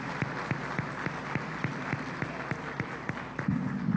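An audience applauding, with one set of hands clapping evenly about three times a second above the rest. The clapping stops shortly before the end.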